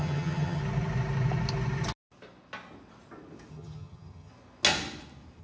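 Steady running of a nearby machine for about two seconds, cut off abruptly. Then, in a quiet shop, a small click and one loud bang near the end that rings and dies away over about a second.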